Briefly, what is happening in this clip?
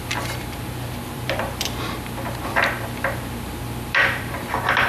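Metal parts of an offset press's ink fountain drive linkage being fitted by hand, a bushing and link arm worked onto a shaft, giving scattered faint clicks and taps at irregular intervals. A faint low hum runs underneath.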